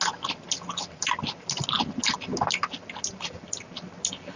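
A person chewing a mouthful of food: faint, irregular clicks of the mouth and teeth.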